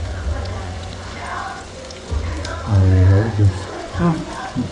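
Bondas deep-frying in a wok of hot oil, sizzling and crackling steadily, with a short, louder low sound about three seconds in.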